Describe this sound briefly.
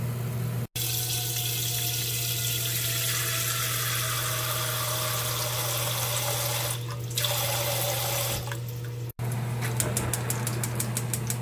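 Battered pork pieces sizzling in hot oil in a pan, with sharp clinks of metal tongs against the pan and plate, over a steady low hum.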